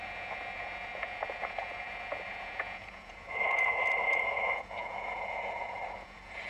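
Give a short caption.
A message played back through a mobile phone's loudspeaker.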